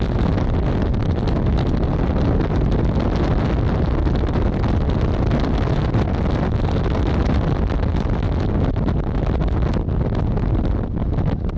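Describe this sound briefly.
Loud, steady noise of a tour speedboat running at speed across open water, with heavy wind buffeting the microphone and spray thrown off the hull.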